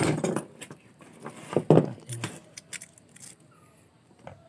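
Stainless-steel bidet flexible hose jangling and clattering as it is handled and laid down on a bench: a burst of rattling at the start, a few knocks about two seconds in, then light clicks.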